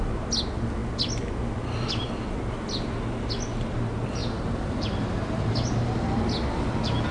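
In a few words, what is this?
chirp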